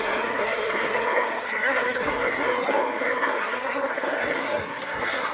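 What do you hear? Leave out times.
Jet engines of an Airbus A321 airliner on final approach: a loud, steady rushing noise with a faint whine that slowly falls in pitch as the aircraft passes.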